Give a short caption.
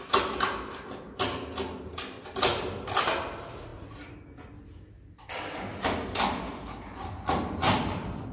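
Swiftlets making sharp clicking calls in fast, irregular runs that echo off the bare concrete walls of the nest house.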